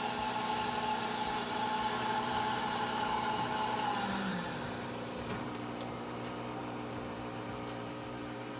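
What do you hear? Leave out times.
Office coffee machine running as it brews and dispenses a latte into a cup.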